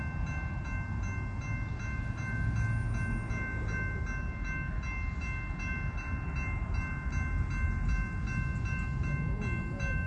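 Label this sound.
crossing bell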